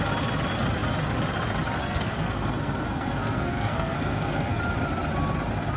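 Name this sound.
tractor engine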